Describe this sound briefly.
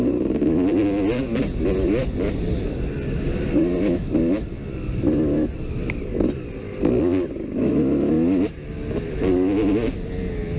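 Kawasaki KX250 dirt bike engine revving up and down over and over as the throttle is worked, with knocks and clatter from the bike over the rough trail.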